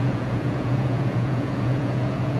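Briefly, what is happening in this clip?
New York City subway train at a station platform: a steady low drone and rumble.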